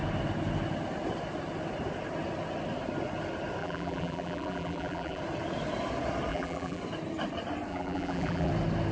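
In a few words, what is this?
bulldozer engine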